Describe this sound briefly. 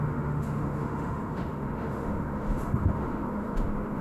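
Phone recording of the mysterious 'sky trumpet' sound: a faint, steady low hum over a constant outdoor background rumble, of unknown origin.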